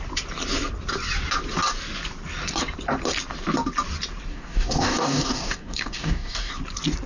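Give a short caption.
People eating a meal: irregular light clinks and scrapes of dishes and utensils, mixed with chewing.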